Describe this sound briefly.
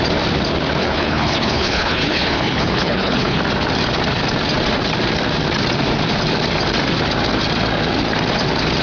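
Off-road buggy engine running steadily as the buggy drives over a rocky dirt trail, heard as a loud, even rush of engine and driving noise.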